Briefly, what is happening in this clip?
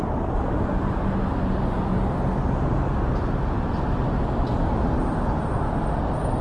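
Road traffic at a city intersection: cars and a truck driving past, their engines and tyres making a steady noise.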